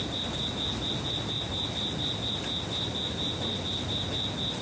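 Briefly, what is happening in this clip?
A cricket chirping steadily outside: one high, evenly pulsing trill that keeps the same rhythm throughout, over a faint low background hum.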